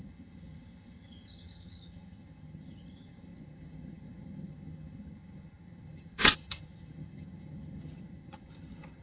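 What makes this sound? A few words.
slingshot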